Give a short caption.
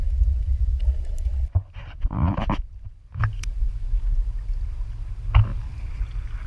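Wind rumbling on the microphone aboard an inflatable kayak.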